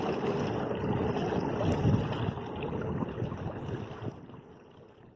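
Wind buffeting the microphone with choppy water lapping and splashing around a kayak, fading out near the end.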